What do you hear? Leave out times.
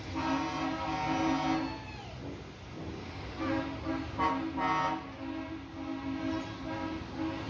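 Transporter trucks sounding their horns in a series of loud bursts of rapid toots with short gaps between, over the low rumble of diesel engines passing close by.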